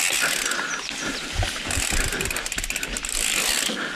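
Mountain bike freewheel hub ticking rapidly as the rider coasts, over a steady hiss of tyres on the trail, with a couple of sharp clicks in the first second or so.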